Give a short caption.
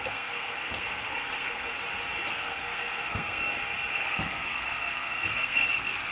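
HO scale model trains running on the layout: a steady high whine over a hum.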